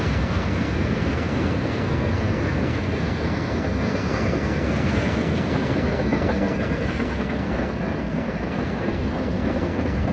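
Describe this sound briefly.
Freight cars of a mixed manifest train rolling past close by, steel wheels running on the rails.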